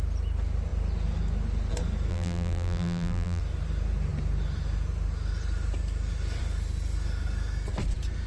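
Audi TT roadster's electric soft top closing: a steady low motor hum as the roof swings over. Several sharp clicks and knocks near the end as the roof is latched to the windscreen frame.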